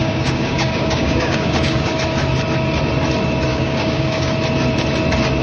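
Concrete mixer truck's engine running steadily with a constant hum while wet concrete is poured down its chute. Shovels and hoes scrape faintly through the wet concrete.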